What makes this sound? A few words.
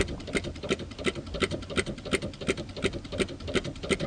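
Stirling engine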